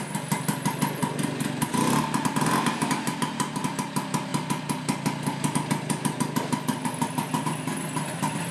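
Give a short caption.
Vespa 150 GS's two-stroke single-cylinder engine catches suddenly and runs at idle.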